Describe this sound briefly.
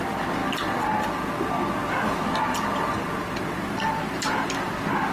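Close-up chewing of crisp, unripe green Indian mango slices: sharp, irregular crunches and clicks from the mouth.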